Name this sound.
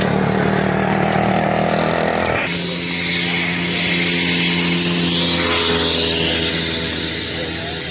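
vehicle engine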